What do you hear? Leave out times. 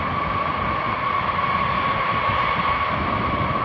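Jet engines of several B-52 bombers running as the aircraft taxi in line: a steady high whine over a broad rushing roar.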